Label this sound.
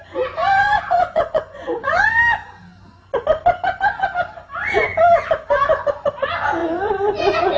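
laughter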